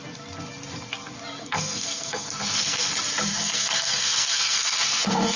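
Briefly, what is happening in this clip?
Sliced onion and aromatics sizzling in hot oil in a pot, stirred with a wooden spatula that scrapes and taps against the pot.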